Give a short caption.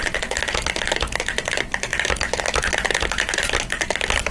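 Steady, fast typing on a Keychron Q6 mechanical keyboard, many quick clacks in an uneven rhythm.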